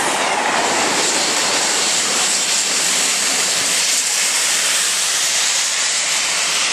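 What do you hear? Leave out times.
A Class 221 Super Voyager diesel train rushes past at speed alongside a rail head treatment train worked by Class 66 diesel locomotives, whose water jets hiss onto the rails.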